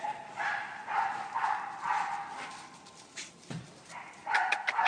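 A dog whining: a long, high, steady whine that swells in repeated pulses, dies away about three seconds in and comes back louder near the end, with a few sharp clicks.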